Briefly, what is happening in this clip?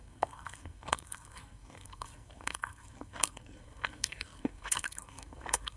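Close-up chewing of sour sugar-coated Fini gummy candies, a steady run of sharp little mouth clicks and smacks, picked up on a binaural microphone.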